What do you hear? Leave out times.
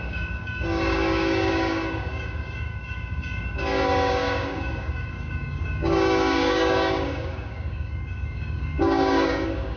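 Canadian Pacific diesel freight locomotive's horn, several tones sounding together, blowing a long series of long and short blasts for a grade crossing as the train draws near.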